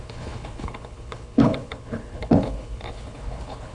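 Two short knocks about a second apart as the rack is set down onto the latches on the snowmobile's tunnel, with near silence around them.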